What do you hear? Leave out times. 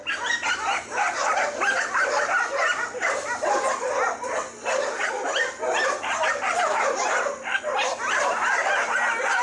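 Dog yipping and barking excitedly, almost nonstop in rapid calls.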